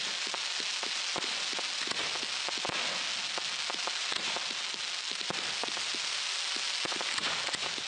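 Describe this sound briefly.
1.3G display fireworks going off.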